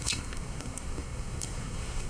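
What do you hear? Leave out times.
Close-miked ASMR mouth sounds.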